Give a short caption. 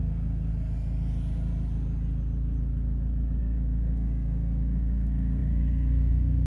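A 2001 Saab 9-5 Aero's turbocharged four-cylinder engine idling, heard from inside the cabin as the car creeps forward in slow traffic.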